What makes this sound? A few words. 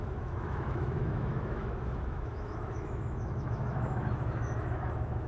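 engine noise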